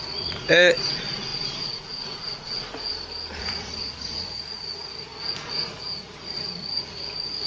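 Crickets chirping in a steady, evenly pulsing high trill, with honey bees humming around an open hive. A single brief loud sound breaks in about half a second in.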